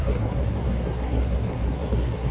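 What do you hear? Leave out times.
Steady low rumble with no sudden events.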